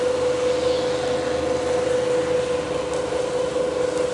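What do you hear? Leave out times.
Two-roll rubber mill running, a steady whine from its drive over a rubbing, grinding noise as the rubber compound is worked between its steel rolls.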